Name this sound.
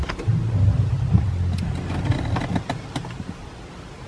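car engine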